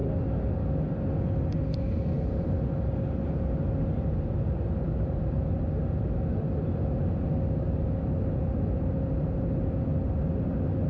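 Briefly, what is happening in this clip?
Airbus A319 cabin noise during the climb after takeoff.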